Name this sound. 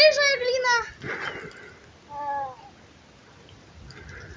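child voice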